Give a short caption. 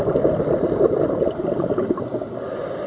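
Scuba diver's exhaled breath bubbling out of the regulator, heard underwater.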